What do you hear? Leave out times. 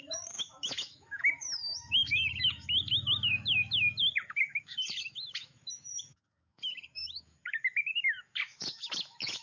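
Oriental magpie-robins (kacer) calling from a breeding pair: a fast, continuous run of chirps and sweeping whistled notes.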